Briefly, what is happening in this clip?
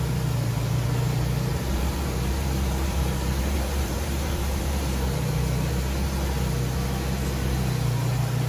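Four-cylinder 1.9 TDI turbodiesel engine of a homemade tractor running steadily under load while pulling a three-furrow plough through the soil, heard from the cab. Its low note shifts slightly a few times.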